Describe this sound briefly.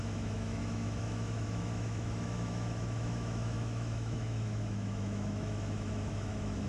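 Snowmobile engine running steadily, its pitch dipping slightly a couple of times.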